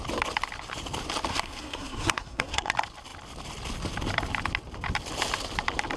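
Fully rigid Redline Monocog singlespeed mountain bike rattling and knocking over rough dirt trail at speed, a dense irregular run of sharp clatters, with wind rumbling on the helmet camera's microphone.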